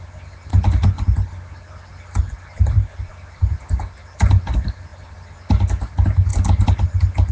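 Typing on a computer keyboard: short runs of keystrokes separated by brief pauses, with a dense run of keystrokes over the last two seconds.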